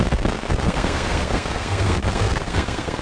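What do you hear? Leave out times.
Loud, continuous rough crackling noise with a few short dips and, at times, a faint low hum beneath it.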